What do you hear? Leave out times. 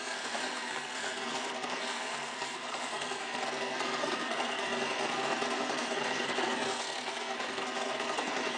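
Craftsman belt-and-disc sander motor running steadily, with a rasping hiss that swells several times as the corners of a Lexan polycarbonate sheet are pressed against the sanding disc to round them off.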